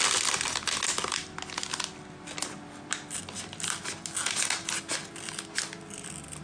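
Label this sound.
foil bag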